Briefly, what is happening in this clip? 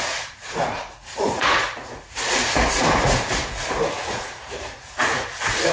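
Scuffling of a staged fistfight: feet in slide sandals shuffling and slapping on a concrete floor.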